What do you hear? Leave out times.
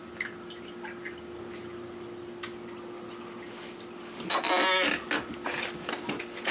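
A steady low electrical hum with scattered small clicks and rustles of handling.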